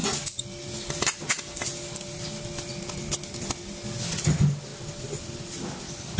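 Metal clicks and clinks as Mitsubishi L300 drum-brake shoes and coiled return springs are handled and offered up to the brake backing plate by hand, with a faint steady hum underneath for the first half; the clicks come thicker near the end.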